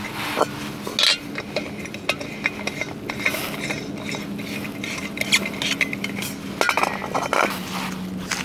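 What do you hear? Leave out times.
Irregular clinks and knocks of dishes or pots, with liquid pouring, over a faint low hum that slowly sinks in pitch.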